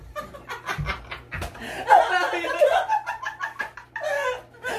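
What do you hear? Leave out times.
Two men laughing and talking after a blown vocal take.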